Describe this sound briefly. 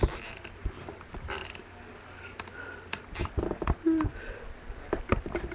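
Irregular knocks, bumps and rustling from a webcam being handled and repositioned close to its microphone, over a steady low hum.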